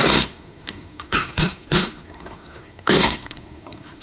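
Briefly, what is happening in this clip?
Cox .049 Sure Start two-stroke glow engine being flipped over by hand at its propeller, giving irregular sharp snaps and clicks.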